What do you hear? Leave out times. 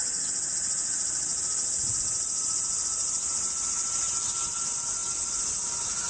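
Shinkansen trains on an elevated viaduct.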